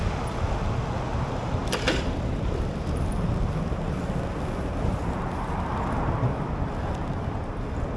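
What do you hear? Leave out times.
Wind rushing over the microphone while cycling, a steady low rumble.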